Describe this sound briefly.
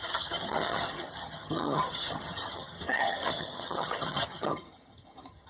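Irregular handling noise.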